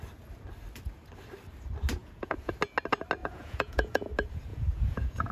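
Porcelain teapot and wooden plate being handled while dried herbal tea is tipped in: a quick, irregular run of light clicks and clinks, some with a brief ring, starting about one and a half seconds in and stopping shortly before the end.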